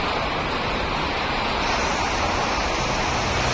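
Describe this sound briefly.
Steady outdoor background noise: an even roar of city traffic with a low rumble underneath, and no separate events standing out.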